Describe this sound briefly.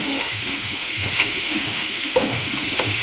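Chicken pieces and ginger sizzling in oil in a nonstick frying pan, with a steady hiss, while a wooden spatula stirs them, scraping and giving a few sharp taps against the pan.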